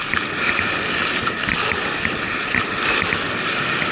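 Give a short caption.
Bicycle riding fast down a dirt trail: tyres running over dirt and loose leaves.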